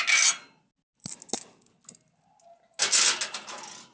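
Steel washers clinking onto threaded bolts and a steel bracket: a short scrape at the start, two sharp ringing clinks about one and a half seconds in, then a rattling clatter at about three seconds that dies away.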